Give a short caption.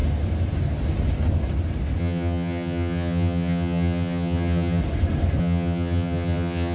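Steady low drone of a coach bus's engine and tyres heard from inside its cabin while it cruises along a highway, with an even road roar over a deep hum.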